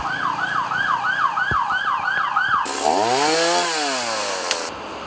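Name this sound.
siren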